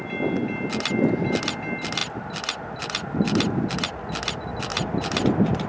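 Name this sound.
crossing bell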